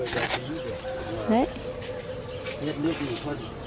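An insect chirring in one steady high tone throughout, with a brief burst of noise near the start.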